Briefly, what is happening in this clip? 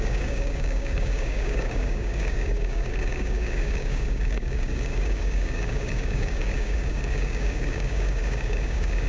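Steady in-cabin driving noise from a Suzuki S-Presso in torrential rain: a continuous low rumble of the car and tyres on the wet road under an even rush of rain.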